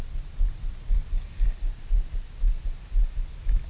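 Low, regular thumping, about two beats a second, while a spinning reel's handle is cranked to retrieve the line.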